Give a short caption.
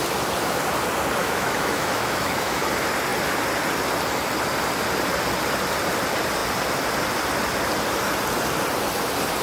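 Water rushing steadily over the rock ledges of a lake spillway waterfall and through the shallow rapids below it.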